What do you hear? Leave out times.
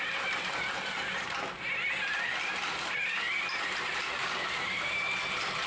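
Electric drive motors of a mobile robot whining as it rolls over a hard floor, the whine wavering up and down in pitch.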